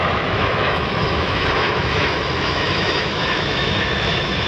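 Boeing C-17 Globemaster III flying past low, its four turbofan engines making a loud, steady rush of jet noise with a faint high whine over it.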